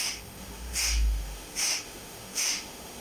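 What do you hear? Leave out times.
Kapalabhati breathing.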